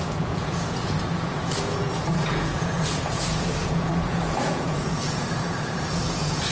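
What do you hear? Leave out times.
Work sounds at a manual carousel screen printing press: scattered knocks and clatter of the press and shirts being handled over a steady low hum.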